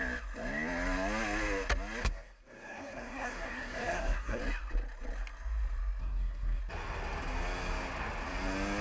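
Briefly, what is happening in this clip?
KTM enduro motorcycle engine revving up and down as it is ridden, its pitch climbing and dropping repeatedly through the gears, with wind buffeting the microphone.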